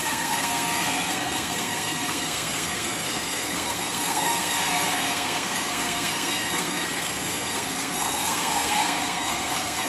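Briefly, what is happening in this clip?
Large band sawmill cutting lengthwise through a big trembesi (rain tree) log: a steady machine noise.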